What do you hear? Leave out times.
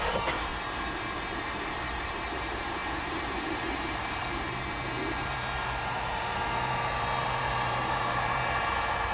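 A 1500-watt electric heat gun running steadily, its fan blowing with a whine of several steady tones.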